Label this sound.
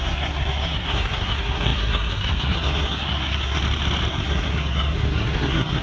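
diesel train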